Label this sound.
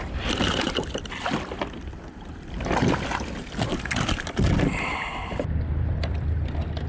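fish landing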